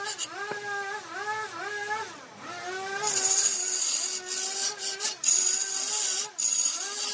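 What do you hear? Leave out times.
Large log turning on a wood lathe with a hand-held chisel cutting into it.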